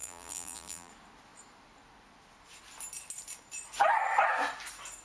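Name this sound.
dog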